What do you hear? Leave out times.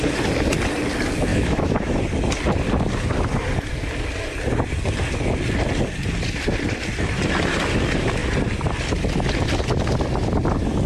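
Wind rushing over a GoPro's microphone as a mountain bike descends a dirt downhill trail, with the tyres rumbling on the dirt and frequent knocks and rattles from the bike over bumps.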